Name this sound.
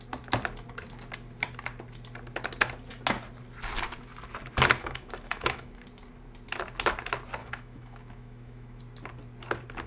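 computer keyboard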